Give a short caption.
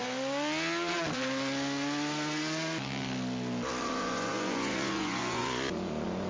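Racing motorcycles at full throttle, heard from the roadside one after another in quick succession. Each engine note climbs in pitch through a gear and drops at the upshift, starting with a BMW 1000 superbike.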